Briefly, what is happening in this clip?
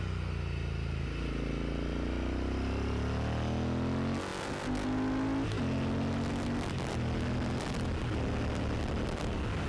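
Royal Enfield Interceptor 650's parallel-twin engine running under way through aftermarket AEW mufflers, heard from the rider's seat.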